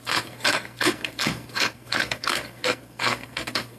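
Hand-twisted stainless steel pepper mill grinding peppercorns: a short crunchy rasp with each twist, about two or three twists a second.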